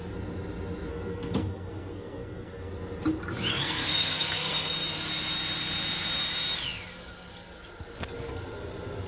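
The sink unit's hand dryer in an LIRR M7 railcar restroom starts with a rising whine, blows steadily for about three seconds, then winds down. Under it runs the steady rumble of the moving train, with a couple of knocks early on.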